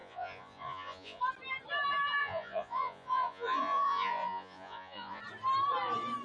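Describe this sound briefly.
Chatter of many voices from players, coaches and spectators at a football game.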